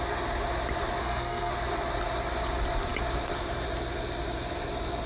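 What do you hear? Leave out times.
Steady chorus of night insects, crickets, with a constant high pitch over a low steady hum.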